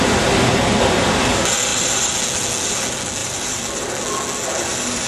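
MIG welding arc on a conventional torch without fume extraction, a steady crackling hiss that turns brighter and sharper about one and a half seconds in, as the weld gets going above the hand.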